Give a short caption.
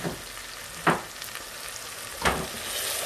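Sliced onions frying in hot soybean oil in a pot, sizzling while a utensil stirs them and clicks and scrapes against the pot many times.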